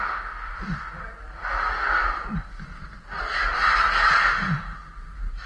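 Heavy, labored breathing of a person hauling steel rails, one breath about every two seconds.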